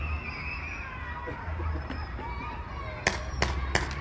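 Paintball markers firing: about four sharp pops in the last second or so, roughly three a second.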